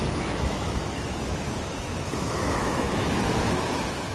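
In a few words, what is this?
wind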